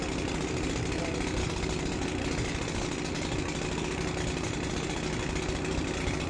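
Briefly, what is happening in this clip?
Portable concrete mixer's engine running steadily at an even idle, with no change in speed.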